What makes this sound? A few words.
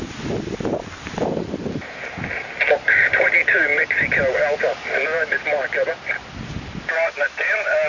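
radio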